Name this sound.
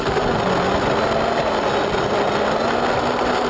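electric ducted fan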